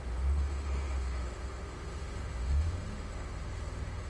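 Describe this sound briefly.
Lada Niva's four-cylinder engine revving up and down as the stuck car tries to drive out of deep mud ruts, its wheels spinning in the mud.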